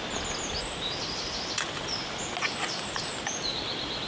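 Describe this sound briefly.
Small songbirds singing short, repeated high chirping phrases over a steady outdoor wind hiss.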